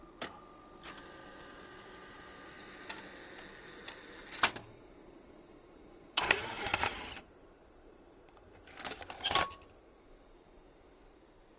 Sound effects > Other mechanisms, engines, machines
U-Matic recorder insert & eject
Sound of a Sony BVU-950P accepting, threading, unthreading and finally ejecting a U-Matic SP cassette. The sound features inserting the cassette in, the VTR then accepting the cassette and threading it. Shortly after the eject button is pressed, the VTR begins unthreading the tape and ejecting the cassette, then the cassette being taken out of the compartment. This is a second recording. Recorded with the Zoom H1n.